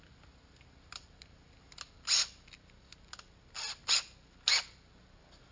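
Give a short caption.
Cordless drill and bits being handled while a bit is changed: a few light clicks.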